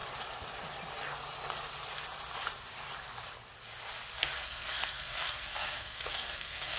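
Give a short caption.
Minced beef and chopped onions sizzling as they fry in a pan while a spatula stirs and breaks up the meat.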